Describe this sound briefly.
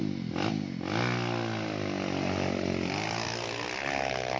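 Dirt bike engines on a steep hill climb.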